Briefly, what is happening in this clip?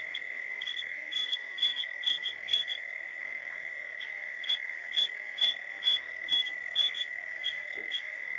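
Night chorus at a waterhole.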